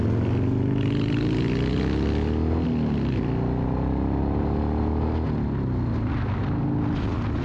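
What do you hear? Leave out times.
1997 Harley-Davidson Dyna Low Rider's 1340 cc Evolution V-twin running as the bike pulls away and accelerates up through the gears, the pitch climbing and dropping at each shift.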